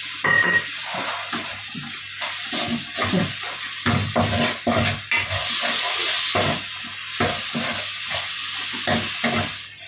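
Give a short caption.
Wooden spatula stirring minced chicken chilli paste frying in a metal wok.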